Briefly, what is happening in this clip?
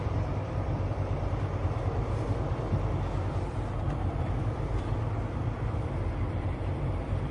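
Vehicle engine and road rumble heard from inside the cab while driving slowly.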